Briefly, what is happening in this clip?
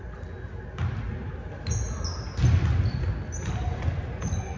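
Basketball being dribbled on a hardwood gym floor, repeated thuds with short high squeaks of sneakers on the court and players' indistinct voices.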